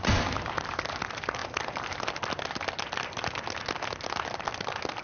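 A small crowd clapping and applauding steadily, after one last loud confetti-cannon pop just after the start.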